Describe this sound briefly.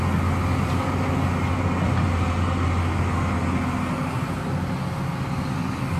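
Hyundai crawler excavator's diesel engine running steadily while it digs and scrapes soil with its bucket.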